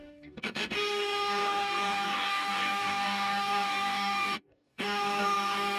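Ryobi R18PDBL-0 18V ONE+ brushless hammer drill running steadily in hammer mode, its bit hammering into hard stone. The drill stops briefly about two-thirds of the way through and starts again at the same speed. The rock is so hard that the bit makes slow progress.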